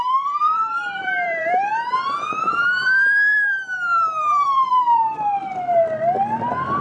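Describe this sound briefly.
Two emergency vehicle wail sirens sweeping slowly up and down out of step with each other.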